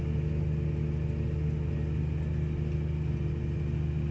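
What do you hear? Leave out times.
Case Maxxum 140 tractor engine running steadily.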